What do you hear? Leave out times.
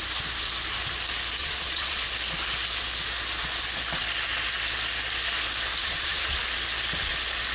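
Thin-sliced beef sizzling in a hot nonstick frying pan: a steady frying hiss broken by a few sharp pops.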